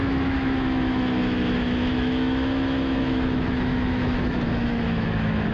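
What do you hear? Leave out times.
Onboard sound of an Aprilia Tuono V4 1100 motorcycle's V4 engine on the road, under a heavy rush of wind noise.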